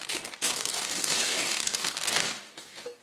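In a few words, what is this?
plastic wrap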